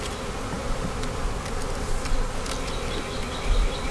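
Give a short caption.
Honeybee colony in an open hive humming steadily. A few short knocks and clicks come from the hive tool working the wooden frames.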